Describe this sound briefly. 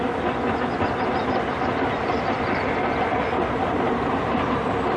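Narrow-gauge 0-4-0 well-tank steam locomotive Dolgoch working steadily as it hauls its coaches past, with the steady clatter of the coaches' wheels along the track.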